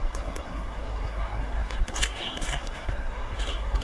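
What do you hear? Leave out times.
Fork and spoon scraping and clinking irregularly against a ceramic plate as chow mein noodles are gathered, over a steady low hum.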